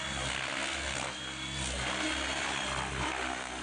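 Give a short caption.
Radio-controlled helicopter flying aerobatics.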